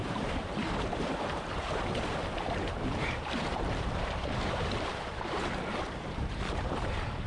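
Wind buffeting the microphone over the steady rush of river water, with a heavy low rumble from the wind.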